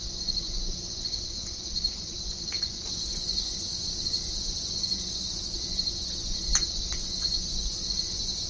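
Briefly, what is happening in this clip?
Crickets chirping in a steady night chorus, an even pulsing high trill that does not let up, over a faint low hum.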